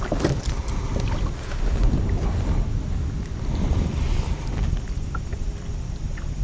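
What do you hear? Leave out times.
A steady low rumble of wind and water around a kayak.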